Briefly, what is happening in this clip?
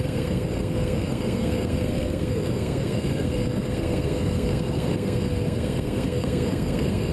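Motorcycle cruising at highway speed: a steady engine drone under heavy wind rush on a helmet-mounted camera.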